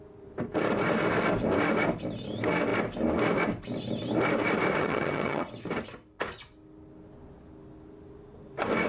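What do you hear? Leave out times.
Classic Mini's rebuilt four-cylinder A-series engine with Arden 8-port head and Jenvey throttle bodies being cranked on the starter in two attempts.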